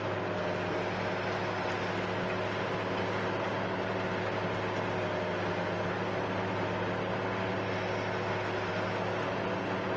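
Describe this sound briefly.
Hitachi KMC 520 BTV long-reach demolition excavator running steadily at work: a constant diesel drone with a steady whine on top.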